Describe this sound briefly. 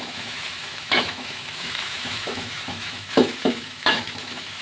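Metal spatula stirring and scraping rice and scrambled egg around a hot wok, with irregular clinks and scrapes of metal on the pan over a steady sizzle of frying.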